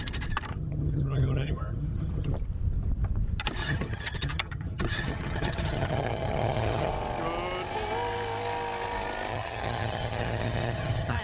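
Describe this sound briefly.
Small outboard motor on an aluminium dinghy running as the dinghy pulls away, with a steady low rumble of wind on the microphone.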